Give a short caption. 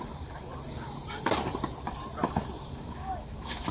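Tennis rally on a clay court: sharp pops of racket strings striking the ball.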